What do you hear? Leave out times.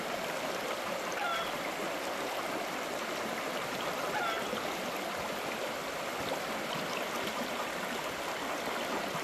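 Shallow rocky stream rushing and babbling steadily over stones.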